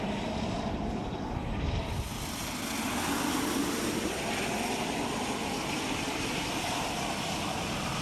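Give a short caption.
Let L-410 Turbolet twin-turboprop engines and propellers running as the airplane rolls past on the runway.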